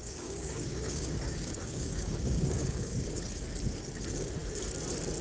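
Steady low rumble of tyres rolling along asphalt, mixed with wind noise on the microphone of the moving camera.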